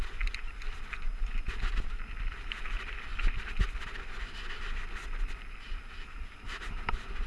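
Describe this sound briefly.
Trek Rumblefish Pro mountain bike ridden fast down a dirt singletrack: wind buffets the chest-mounted camera's microphone in a steady low rumble, over the rush of the tyres on dirt, with frequent sharp clicks and knocks as the bike rattles over bumps.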